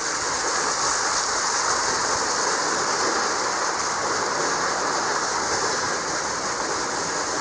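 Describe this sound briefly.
Truck driving through floodwater over a road, its tires churning the water and throwing a steady, loud rush of spray against the side of the truck.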